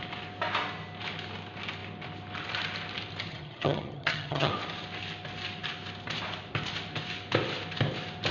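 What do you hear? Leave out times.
Wooden rolling pin rolling shortcrust pastry dough between sheets of baking paper on a stone worktop: repeated rustling and crinkling of the paper with soft knocks of the pin, as the dough is rolled out.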